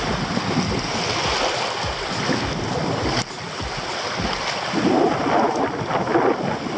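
Wind buffeting the microphone: an uneven rumble and hiss that rises and falls in gusts, with a sudden brief drop about three and a half seconds in.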